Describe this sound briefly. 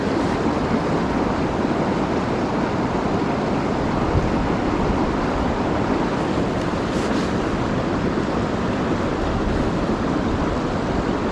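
River water rushing over a low dam spillway as a loud, steady rush.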